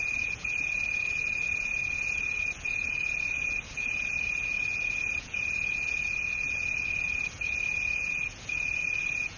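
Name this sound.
cricket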